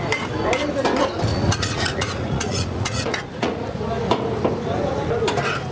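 A metal spatula scraping and tapping on a large flat tawa as chicken tikka pieces are stirred through sizzling butter gravy. Many quick, irregular scrapes over a steady sizzle.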